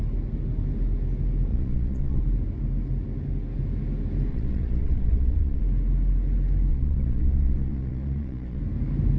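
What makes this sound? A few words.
car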